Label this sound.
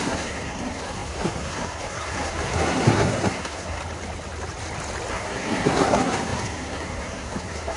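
waves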